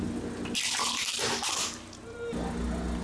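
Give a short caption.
Water balloons bursting and splashing under a car tyre, as a string of short pops.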